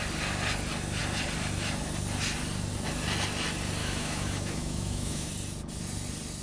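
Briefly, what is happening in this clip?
Airbrush hissing as it sprays paint, in bursts with brief breaks, over a steady low hum with a regular pulse.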